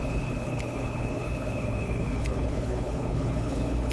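Steady low background hum with a faint high-pitched whine that stops about two and a half seconds in, and a few faint ticks.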